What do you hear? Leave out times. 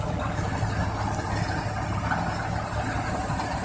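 Combine harvester running steadily as it cuts and threshes wheat.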